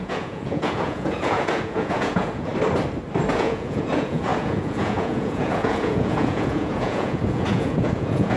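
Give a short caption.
Railway train running along the track, its wheels clattering over the rail joints in a continuous stream of knocks.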